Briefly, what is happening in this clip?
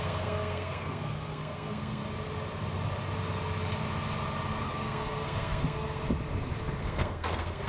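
Hitachi Zaxis 350 excavator's diesel engine running under load with a steady hydraulic whine as it digs coal and swings to load a dump truck.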